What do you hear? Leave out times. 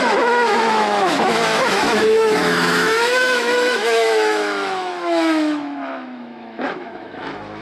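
Hill-climb racing cars' engines revving hard through the corners, pitch rising and falling with each gear change and lift.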